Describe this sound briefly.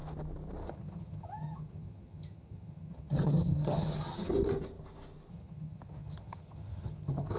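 Young kittens mewing in short, high-pitched cries, again and again.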